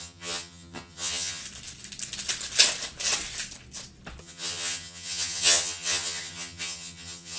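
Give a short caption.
Foil trading-card packs being torn open and their wrappers crumpled: a continuous run of irregular crinkling rips.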